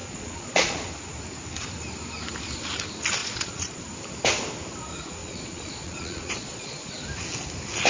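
A steady, high-pitched insect drone, broken by a few sharp crunches of bare feet stepping on dry leaves.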